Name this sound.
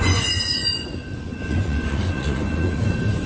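freight train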